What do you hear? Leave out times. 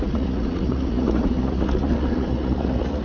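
Mountain bike riding over a trail: steady rolling rumble from the tyres and bike.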